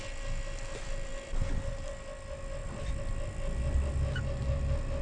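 Sportfishing boat's outboard engines running, with water churning along the hull: a steady low rumble with a faint engine hum, the rumble swelling about three and a half seconds in.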